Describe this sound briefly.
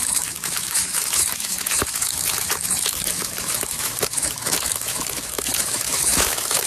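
Footsteps crunching in snow: a steady run of irregular crunches and crackles over a constant hiss.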